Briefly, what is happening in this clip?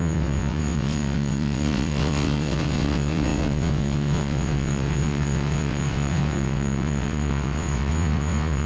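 Steady low mechanical hum, like a motor or distant traffic, with a thin, fast-pulsing high tone running over it.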